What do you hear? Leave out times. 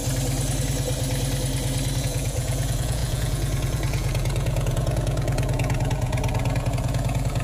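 Motorcycle engine idling steadily and loudly.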